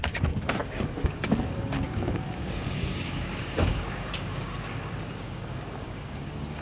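Clicks and knocks of someone climbing out of a vehicle through its door in the first two seconds, then a single thump about four seconds in, over the steady low hum of an idling vehicle engine.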